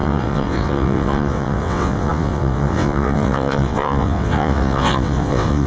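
Retrievers digging in turf, with a cluster of short dog vocal sounds between about two and a half and four and a half seconds in.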